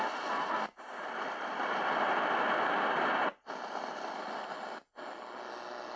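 Shortwave static hissing from a C.Crane CC Skywave radio, played through the ICStation GY20915 amplified dual speaker kit. The hiss cuts out briefly several times as the radio steps between shortwave presets.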